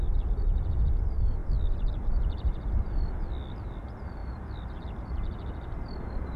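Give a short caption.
Gusty wind buffeting the microphone in low rumbling bursts, with small birds chirping and singing continuously.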